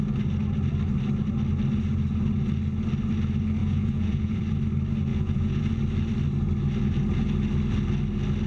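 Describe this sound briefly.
Motorcycle engine running at a steady highway cruising speed, heard from on board the bike, with constant wind and road noise and no change in revs.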